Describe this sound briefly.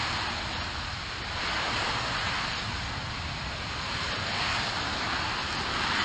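RS-25 liquid-hydrogen/liquid-oxygen rocket engine firing on a test stand: a steady, dense noise that rises and falls slightly in level.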